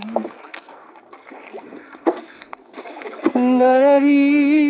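A man singing a wordless 'la la' tune in long, wavering notes while paddling a small wooden outrigger canoe; the singing breaks off about half a second in and starts again about three and a half seconds in. In the gap, paddle strokes swish the water, with a few sharp knocks of the paddle against the boat, the loudest near the middle.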